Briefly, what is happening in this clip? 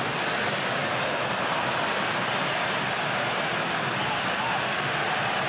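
Football stadium crowd noise: a steady roar of many voices, with a few faint short whistles over it.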